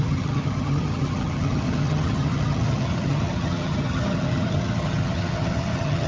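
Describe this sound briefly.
Kubota rice combine harvester running under load while cutting rice.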